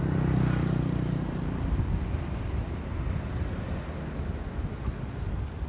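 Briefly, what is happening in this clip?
Airliner flyover.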